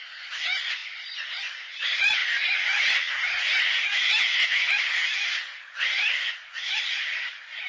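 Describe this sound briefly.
Gang-gang cockatoo calls.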